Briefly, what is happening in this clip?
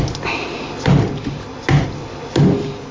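Kitchen knife chopping pieces of red sea bream on a cutting board.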